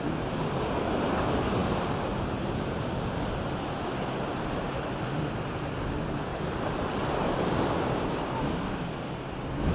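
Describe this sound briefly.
Small waves breaking and washing up a sandy shore.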